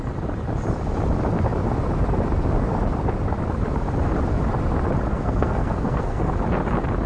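Steady, loud wind buffeting the microphone of a camera held out of the window of a moving car, with the car's driving noise underneath.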